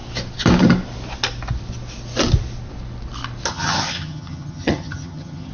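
Plastic toy kitchen pieces knocking and clattering on a tabletop: a few separate taps and clunks, with a short sliding rub about three and a half seconds in.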